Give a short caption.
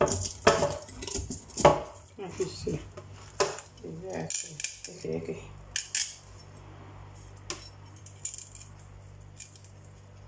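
Knife blade scraping scales off a whole tilapia in a stainless steel sink, with irregular scratchy strokes and clinks of metal against the steel.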